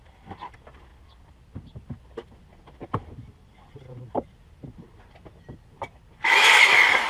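Freshly sawn wooden planks knocking and clattering as they are handled and stacked, a scatter of short wooden knocks. About six and a half seconds in, a loud hiss-like noise lasts for a second and a half, then stops.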